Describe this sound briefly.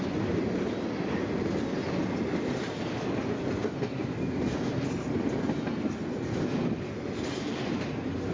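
Double-stack container train's well cars rolling past close by: a steady, loud rumble of steel wheels on rail with repeated clacking as the trucks pass.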